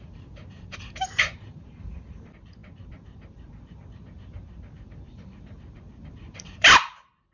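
Small puppy panting, with a short sharp bark about a second in and a much louder one about six and a half seconds in; the sound cuts off suddenly just after.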